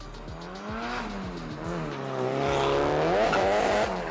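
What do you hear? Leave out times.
Drift car's engine revving up and dropping back over and over as the car slides, with tyres screeching.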